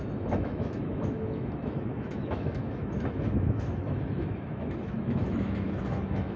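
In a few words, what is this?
train wheels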